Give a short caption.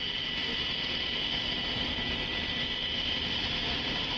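Sikorsky UH-60 Black Hawk's turbines running on the ground: a steady high whine over a loud rush, unchanging in pitch and level.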